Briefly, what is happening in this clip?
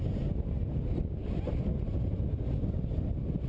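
Onboard sound of a 2012 Zero MX electric dirt bike racing along a dirt trail: a loud, steady rush of wind and ground noise on the bike-mounted microphone, with a wavering whine from the bike rising and falling with speed.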